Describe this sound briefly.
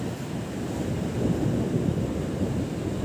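Waves breaking and washing up a sandy beach, with wind rumbling on the microphone.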